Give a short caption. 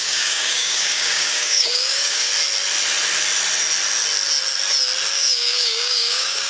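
Angle grinder with a brush wheel running steadily with a high whine as it scours rust off a drill press's iron base, the pitch dipping briefly under load.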